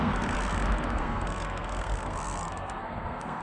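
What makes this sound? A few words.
fishing reel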